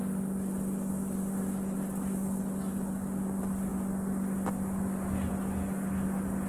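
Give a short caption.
A steady low motor hum under a faint hiss.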